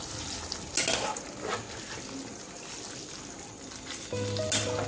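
Metal spatula stirring curry in a nonstick frying pan, over a light sizzle, with sharp clacks of the spatula against the pan about a second in and again near the end.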